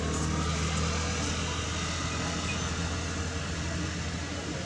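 Steady low hum of a running engine, with a constant background hiss; a single sharp click at the start.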